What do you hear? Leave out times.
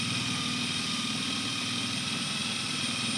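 Cordless drill driving a half-inch self-drilling screw into thin sheet metal. First come light knocks and clicks as the screw is set in place.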